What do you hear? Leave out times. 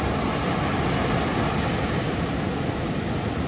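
Ocean surf breaking and washing up the shore.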